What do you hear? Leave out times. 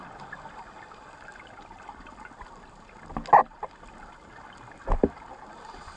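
Underwater sound of a scuba dive heard through the camera's housing.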